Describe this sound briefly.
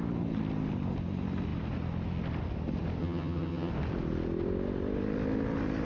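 Yamaha YZ250F single-cylinder four-stroke motocross engine running under load on a dirt track, its revs rising and falling again and again with throttle and gear changes.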